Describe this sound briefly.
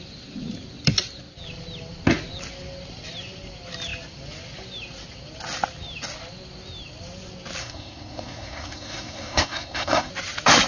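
Steel shovel scooping sand and tipping it into a metal wheelbarrow: soft scrapes of the blade in the sand, with several sharp clanks when it strikes the wheelbarrow's tray. Faint chicken clucking in the background.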